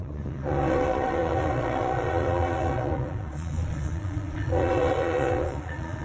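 CSX freight locomotive's air horn blowing for a road grade crossing as the train approaches: a long blast, a shorter one about four and a half seconds in, and another starting near the end, over the steady rumble of the diesel engines.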